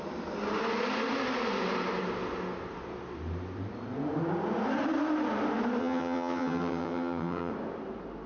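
Two sports cars accelerating hard one after the other in a tunnel. A dark grand tourer pulls away first, its engine pitch rising and shifting through the gears. About three seconds in, a Nissan GT-R's twin-turbo V6 launches with a steeply climbing engine note that holds high and then fades as the car goes down the tunnel.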